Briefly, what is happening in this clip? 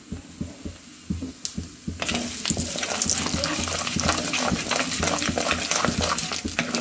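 Hot sesame oil in a clay pot, first with a few faint ticks.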